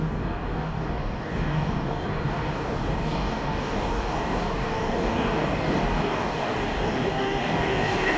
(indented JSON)
{
  "title": "Delancey St, New York, NY, USA - Fast car, fast train",
  "date": "2021-05-07 11:00:00",
  "description": "Recording made inside Delancey Street/Essex Street station.\nA man is singing the \"Fast Car\" while the F train approaches.",
  "latitude": "40.72",
  "longitude": "-73.99",
  "altitude": "10",
  "timezone": "America/New_York"
}